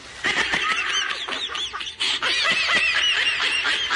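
High-pitched cackling laughter, a rapid run of quick 'ha's starting about half a second in, right after the tail of a splash into muddy water.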